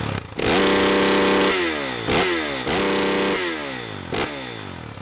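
Dirt bike engine revved twice, each time held high and then falling back toward idle, with a sharp click in the second half.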